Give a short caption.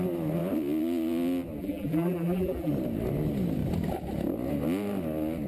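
Kawasaki KX250F's single-cylinder four-stroke engine, heard from on the bike, revving hard and falling off again and again as the rider opens and shuts the throttle and changes gear around the track.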